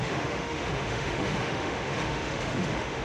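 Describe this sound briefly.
Heavy rain beating steadily on a car's roof and windscreen, heard from inside the cabin, with the moving car's low running noise beneath it.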